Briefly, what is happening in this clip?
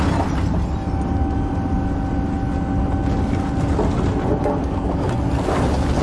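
Demolition excavator running steadily as its grab tears into a building, with cracking and crunching of timber and debris.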